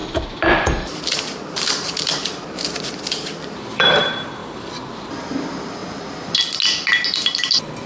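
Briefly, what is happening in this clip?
Kitchen scissors snipping fresh chilies into a ceramic bowl, with sharp clinks of ceramic dishes being handled.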